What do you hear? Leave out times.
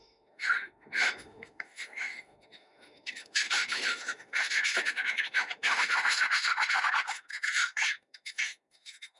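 Paper being handled and rubbed flat on a cutting mat.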